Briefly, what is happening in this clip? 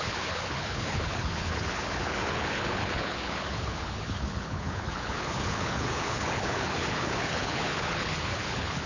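Small waves breaking and washing up a sandy beach.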